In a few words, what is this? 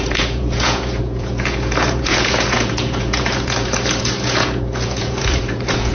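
plastic bag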